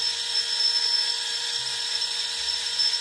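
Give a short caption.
Steady whine of a small electric motor, like a drill, over a hiss.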